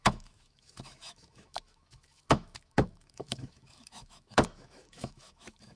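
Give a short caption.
Cleaver chopping raw chicken breast into chunks on a thick wooden chopping board: a string of sharp knocks as the blade strikes through the meat into the wood, irregular and in quick clusters with short pauses between.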